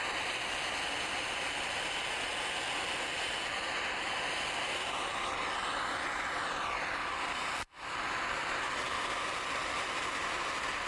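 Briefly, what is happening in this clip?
Hand-held gas torch burning with a steady hiss, its flame heating a pump shaft sleeve so the sleeve can be driven off the shaft.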